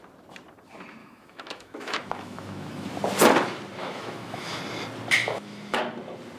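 A few sharp knocks and clunks of objects being handled, the loudest about halfway through. Near the end a small object is set down on a table.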